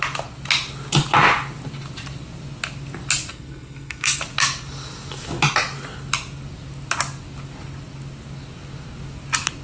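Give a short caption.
Scattered clicks and knocks of the plastic housing of a Trimline telephone handset being handled and screwed back together.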